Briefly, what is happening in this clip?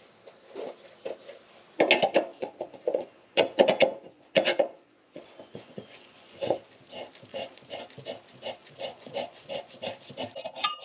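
Bolts being worked loose under a car: a hand ratchet clicking in quick, even strokes.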